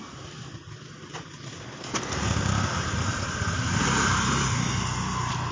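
Honda automatic scooter's engine running up as it pulls away. It grows louder about two seconds in, then eases off as the scooter moves away.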